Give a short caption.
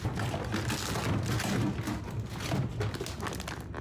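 Plastic grocery packaging crinkling and rustling as it is handled: a plastic clamshell container and thin plastic produce bags, with many irregular crackles.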